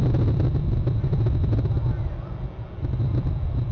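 Wind buffeting an outdoor webcam microphone: a low, steady rumble that eases briefly a little past the middle, then picks up again.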